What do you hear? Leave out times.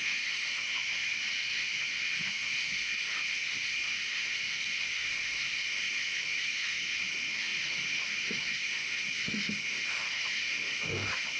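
Raccoons eating at a feeding table against a steady high-pitched chorus of night insects.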